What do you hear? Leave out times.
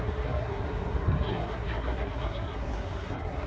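Boeing 777-200ER's Rolls-Royce Trent 892 turbofans running at low thrust as the jet taxis and turns onto the runway, a steady rumble with wind on the microphone.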